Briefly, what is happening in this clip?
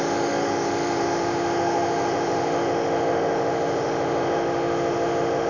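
Air-fed paint spray gun hissing in two short spells as it coats a car bumper cover.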